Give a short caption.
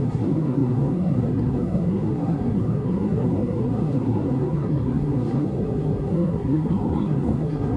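Steady roar of an Airbus A320 heard from inside the passenger cabin: engine noise and airflow in flight, even and unchanging throughout.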